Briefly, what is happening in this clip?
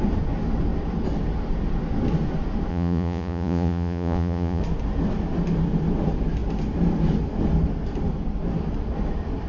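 Meitetsu 9500 series electric train running on the line, with a steady low rumble of wheels on rail heard from inside the front car.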